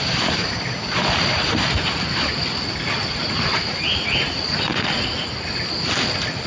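Rustling and knocking of a woven plastic fertiliser sack being handled as dolomite lime is scooped into a small plastic bucket, with the sharpest knock about four and a half seconds in, then a few footsteps on dry grass near the end.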